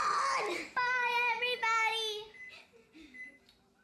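A young child's voice: a squeal that swoops up and down in the first second, then two long held notes, the second sliding slightly down at its end.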